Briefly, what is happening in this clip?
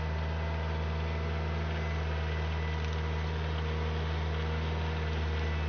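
Kioti compact diesel tractor engine running steadily while it works the front loader and hydraulic grapple to lift logs. A thin, steady high whine sits over the engine drone.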